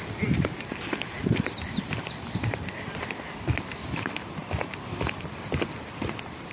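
Footsteps of a person walking at a steady pace on a hard path, about two steps a second, with a run of high chirps between about a half and two and a half seconds in.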